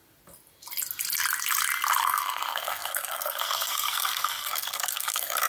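Tea being poured from a glass pot into a glass mug, a steady splashing stream of liquid that starts about a second in.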